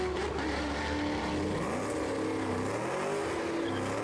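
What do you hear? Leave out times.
Two supercharged Ford Mustangs launching from the drag-strip start line at full throttle and accelerating down the track. The engine pitch climbs through each gear and drops back at the upshifts, about three in all.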